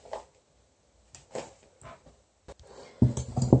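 Scissors and yarn being picked up and handled: a few faint, short clicks and rustles in near quiet, with a louder low sound near the end.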